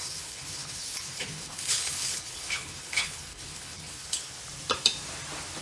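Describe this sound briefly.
A metal spoon tapping and clicking now and then against a glass mixing bowl and a cast-iron cookie mold as batter is spooned into the mold, about ten light, irregular clicks over a low steady hum.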